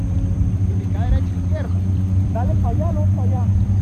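Distant voices calling out in two short bursts, over a steady low hum.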